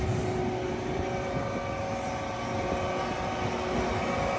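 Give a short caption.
John Deere 7R 310 tractor's diesel engine running as the tractor backs up to a spreader hitch: a steady low rumble with a whine of several held tones over it.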